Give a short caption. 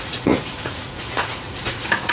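Clicks, taps and light scrapes of a bottle of no-clean rosin flux being handled and its brush cap worked and screwed back on.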